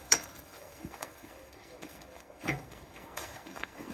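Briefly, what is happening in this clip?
Officers moving in at a doorway during a night raid: a few sharp knocks.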